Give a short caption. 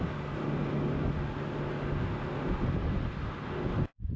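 Motorboat engine running steadily under way, with wind buffeting the microphone and water rushing past the hull.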